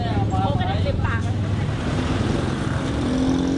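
Road traffic: car and motorcycle engines running with a steady low rumble, and a vehicle passing about two seconds in. Voices are heard in the first second or so.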